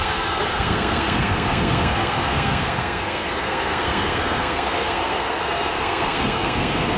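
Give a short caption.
Airliner engines running loud.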